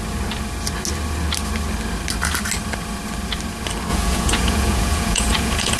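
Small clear plastic cosmetic pot handled in the fingers: scattered light clicks and taps, with a quick cluster of louder clicks near the end as its lid is opened.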